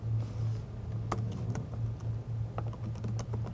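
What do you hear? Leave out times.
Typing on a computer keyboard: faint, irregular key clicks, with a low steady hum underneath.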